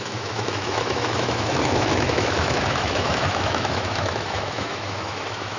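Model train, a Class 67 diesel locomotive hauling coaches, running along the layout's track with a steady rumble and rattle of wheels on rail. It grows louder about one and a half seconds in as the train passes close, then eases off.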